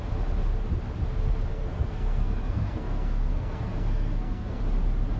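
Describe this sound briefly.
Wind buffeting the microphone on a motor cruiser, over the low rumble of its engine and rushing water. The noise is loud and unsteady, surging up and down.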